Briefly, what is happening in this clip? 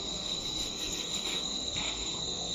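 Crickets trilling in one steady, continuous high tone over faint background hiss.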